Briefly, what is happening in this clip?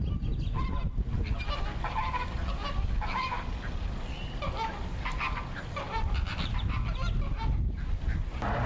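A flock of flamingos honking, many short calls overlapping and repeating, over a steady low rumble.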